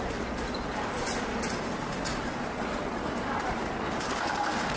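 City street ambience: a steady background hum with a sharp tap about a second in and a few fainter taps. A brief burst of distant voices comes near the end.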